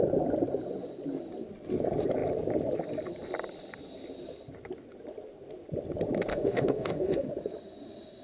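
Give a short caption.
Scuba diver breathing through a regulator underwater.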